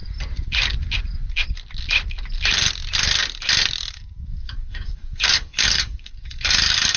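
Milwaukee cordless impact wrench run in a series of short bursts, hammering as it snugs down the nuts on the carriage bolts that hold felling wedges between a truck's leaf spring pack and its lower overload spring. The longest burst falls near the middle.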